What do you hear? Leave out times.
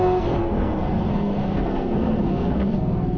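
2013 Ford Mustang GT's 5.0-litre V8 heard from inside the cabin under hard acceleration.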